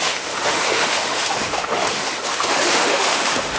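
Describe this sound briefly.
Kayak paddle strokes dipping and splashing, with water rushing and lapping along the hull of a moving kayak.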